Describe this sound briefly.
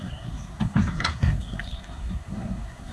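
Horse's hooves thudding on a sand arena in an irregular run of beats as it goes round a show-jumping course.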